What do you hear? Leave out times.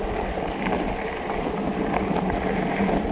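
Riding noise of a Specialized Turbo Levo electric mountain bike on rough forest singletrack: the motor's whine rising and falling, the bike rattling and knocking over the ground, and wind rumble on the microphone.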